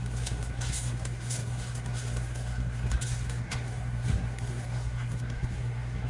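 Dry uncooked rice being pushed around by hand over vegetables in a metal roasting pan: a steady run of fine crackling and pattering grains, over a steady low hum.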